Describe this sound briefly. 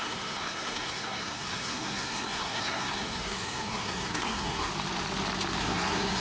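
Suzuki 4x4 engine running as the vehicle climbs a dirt track towards the listener, growing steadily louder.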